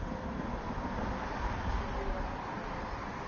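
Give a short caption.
A tram running along its track: a steady rumble of wheels and running gear with a thin, steady whine over it.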